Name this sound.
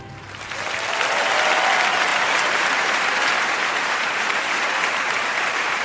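audience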